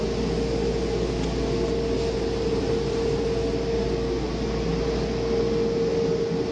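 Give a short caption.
Used 2017 Paccar MX13 inline-six diesel engine running at a steady speed on a test run, with a steady whine over the engine noise. It runs evenly, without misses or surges, in keeping with the seller's claim that it runs excellent.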